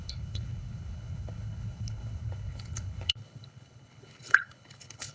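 Water poured from a drinking glass onto potted cacti: faint small crackles and wet ticks over a low hum. The hum stops abruptly a little past halfway, leaving scattered small clicks.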